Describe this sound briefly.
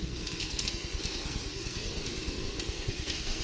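Vegetables sizzling and crackling in oil in a very hot pan, over a steady low rumble.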